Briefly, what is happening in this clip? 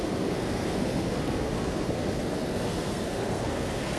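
Rough sea surf breaking in steady rushing waves, with wind on the microphone.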